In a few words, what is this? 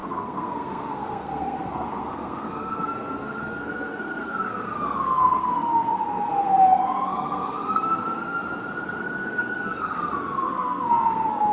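siren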